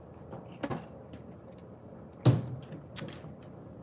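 Sparse handling sounds of taking a drink of water: a faint click about half a second in, a louder knock about two seconds in, and another click shortly after.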